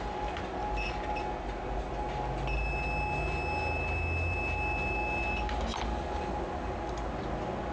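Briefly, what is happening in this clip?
Multimeter continuity beeper sounding as test probes touch points on a laptop logic board: two short beeps.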